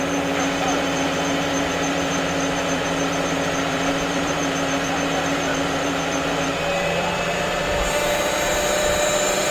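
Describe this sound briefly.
Marine travel lift's engine and hydraulic drive running steadily.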